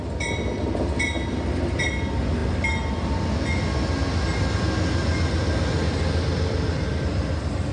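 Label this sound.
passenger train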